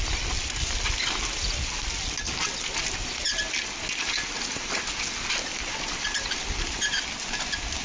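Stone roof roller being dragged over a rain-wet mud-and-straw roof to press it down: a steady crackling with many scattered sharp clicks and now and then a short high squeak.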